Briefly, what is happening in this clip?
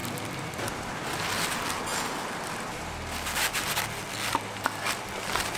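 Cleaver chopping through roast chicken on a wooden chopping block: irregular sharp knocks over a steady low hum.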